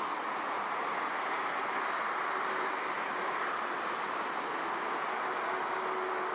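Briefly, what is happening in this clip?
Jet engines of a Singapore Airlines Airbus A380 running as the airliner rolls along the runway: a steady, even rushing noise.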